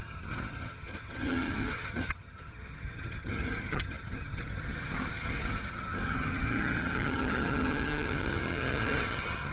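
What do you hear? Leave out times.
Dirt bike engine heard from the bike itself, revving up and down over and over as the rider works the throttle on a rough trail, with knocks and rattles from the bumps.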